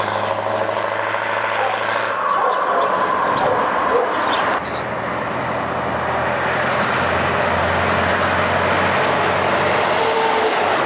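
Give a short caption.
Scania 164 580's 16-litre V8 diesel, fitted with a Zotos straight-pipe exhaust, running loud under load as the truck pulls away. The engine note steps up and down between gears.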